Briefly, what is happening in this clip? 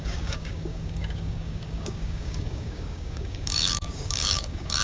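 Spinning reel mechanism whirring in four short, evenly spaced bursts, each with a thin high whine, a few faint ticks before them.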